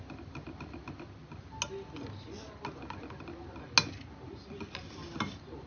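A spoon stirring a milky mixture in a ceramic bowl: faint scraping with a handful of sharp clinks against the bowl, the loudest about three and a half seconds in, one about one and a half seconds in ringing briefly.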